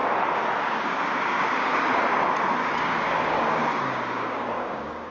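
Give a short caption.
Road traffic.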